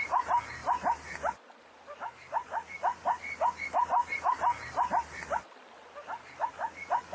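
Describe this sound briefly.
Zebra calling.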